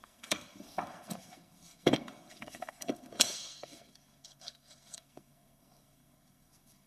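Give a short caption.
Screwdriver and metal motor parts of an old circular saw clicking, scraping and knocking as a carbon brush is worked out of its holder.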